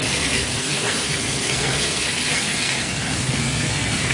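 Steady rain falling on leaves and a concrete yard: an even, unbroken hiss of drops.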